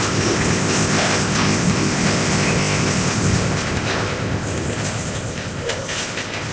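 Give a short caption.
Mercedes-Benz OM-924 LA four-cylinder inline turbodiesel (218 hp) of an OF-1722M bus running on the move, heard from inside the bus, with road and body noise over the engine.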